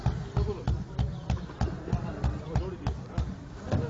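Hands slapping a large, flour-dusted ball of roti dough in a steady rhythm, about three slaps a second, pausing shortly before the end. Voices are in the background.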